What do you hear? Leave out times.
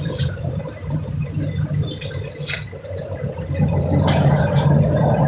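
Arc welding on a thin sheet-metal tank.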